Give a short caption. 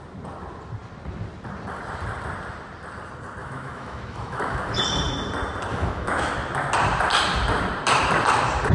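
Table tennis rally.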